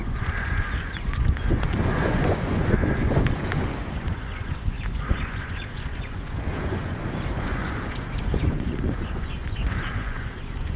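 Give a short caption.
Strong, gusting wind buffeting the microphone: a loud rumble that swells and eases in gusts.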